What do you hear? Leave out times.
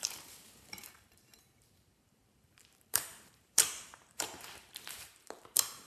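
Glossy slime mixed with small foam beads being squeezed and poked by hand.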